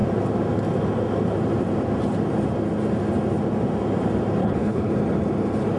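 Steady cabin noise of an airliner in flight, heard from inside the cabin: the engines' drone and the rush of air, with a faint low hum running through it.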